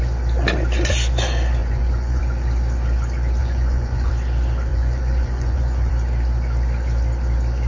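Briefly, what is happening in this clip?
Steady low background hum with faint metallic clicking and scraping from lock picks working a Carbine padlock.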